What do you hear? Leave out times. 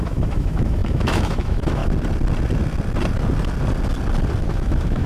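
Summer toboggan sled running fast down a stainless-steel trough: a steady low rumble full of rapid rattling clicks, with a few louder knocks along the way.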